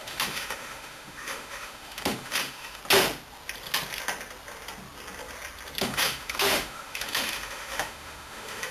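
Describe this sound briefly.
Hexagonal turret head of a capstan lathe being worked through its mechanism by hand.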